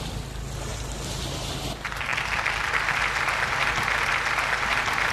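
Spinning fishing reel whirring steadily with a fine rapid crackle. It starts suddenly about one and a half seconds in, while a fish pulls on the bent rod. Wind and water rumble low underneath.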